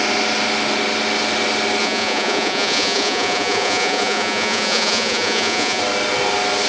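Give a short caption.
Steady mechanical hum with several held whining tones, staying at an even level.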